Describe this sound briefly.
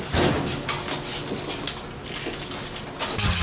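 Primed trim panel being hand-sanded with 180-grit sandpaper.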